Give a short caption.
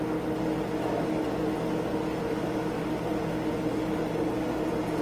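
Steady low electrical hum over a faint fan-like hiss, the kitchen's appliance room tone, with no distinct clinks or knocks.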